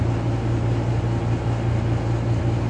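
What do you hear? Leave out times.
A steady low machine hum with no change in pitch or level.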